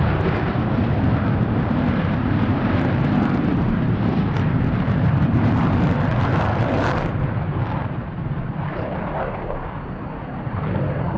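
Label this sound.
jet engine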